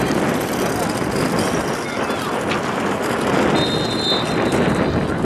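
Wind rumbling steadily on the camcorder microphone, with faint distant voices of players and spectators calling out across the soccer field.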